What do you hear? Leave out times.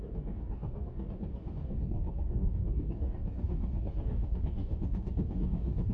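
Steam-hauled goods train approaching.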